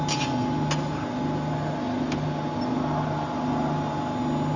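Hydraulic guillotine shear standing idle with its oil pump motor running: a steady low machine hum that pulses evenly, with a thin steady tone over it and a few faint clicks.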